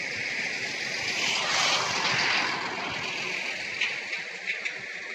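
Road traffic running steadily, one vehicle swelling past about one and a half seconds in.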